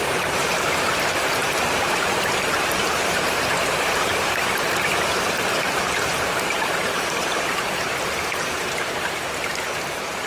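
Steady sound of running water, with a few small scattered drips, slowly fading out near the end.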